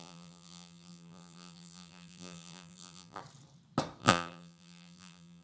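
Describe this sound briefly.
Scattered knocks and scrapes of a wooden spoon and a glass lid against a stainless-steel saucepan of cooked sushi rice, over a faint low hum.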